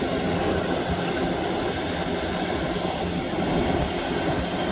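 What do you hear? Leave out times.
Kubota DC-105X rice combine harvester running steadily while harvesting: a steady diesel engine drone under the dense noise of its cutting and threshing machinery.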